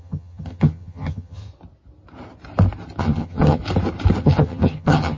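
Fluffy slime being stirred in a plastic bowl just after borax activator has been poured in: irregular scraping and knocking strokes against the bowl, sparse at first and busier from about halfway through.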